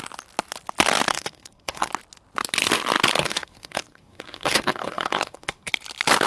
Soundscapes > Nature
Steps on ice. ice cracking. ice breaking.
crack, cracking, ice